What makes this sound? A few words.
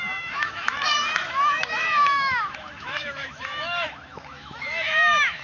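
shouting crowd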